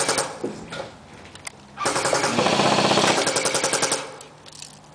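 Airsoft rifle firing on full auto: a short burst at the start, then a longer burst of about two seconds from about two seconds in, each a fast rattle of rapid shots.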